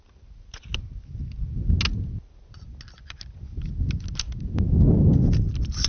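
Scattered metallic clicks and clacks of an M1 Garand rifle being handled while a grenade launcher and rifle grenade are fitted to its muzzle. Under them runs a low rumble that grows loudest about five seconds in.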